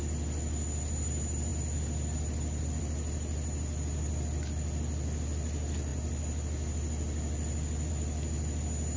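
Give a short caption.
A fishing boat's engine running steadily, a loud low drone that doesn't change.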